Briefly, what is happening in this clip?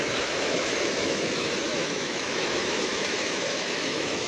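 Steady rushing, splashing water from a crowd of fish churning the shallow water inside a wire-mesh fish trap.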